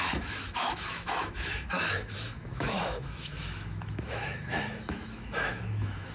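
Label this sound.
breathing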